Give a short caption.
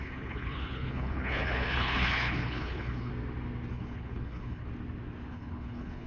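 Engine of a passing motor vehicle: a steady low engine drone.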